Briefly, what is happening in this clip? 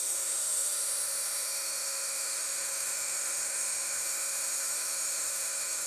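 Running petrol car engine heard close up in the engine bay: a steady high-pitched whine and hiss while carbon cleaner fluid is fed into the intake manifold through a hose.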